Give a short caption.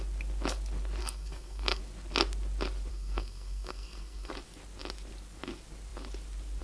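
Close-miked crunching and chewing of a chunk of White Turkestan edible clay: irregular crisp bites and crumbly chewing.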